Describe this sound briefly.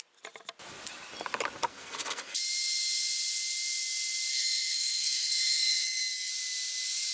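Makita cordless trim router running at full speed with a steady high whine.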